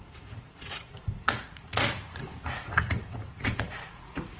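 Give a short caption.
Plastic opening card scraping and clicking as it is worked into the glued seam under a phone's back glass, cutting the adhesive.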